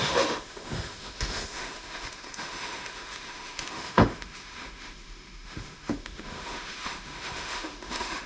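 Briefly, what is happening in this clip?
Hot oil sizzling steadily in a cast-iron skillet after frying chicken skins, with scattered knocks, scrapes and clinks of kitchenware.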